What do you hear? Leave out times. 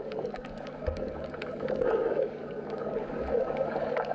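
Muffled underwater sound of moving water and bubbles, heard from below the surface, with many small clicks and a steady low hum.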